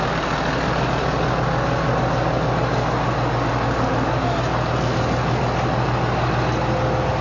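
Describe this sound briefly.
Tractor's diesel engine running steadily close by, a deep even hum with no change in speed.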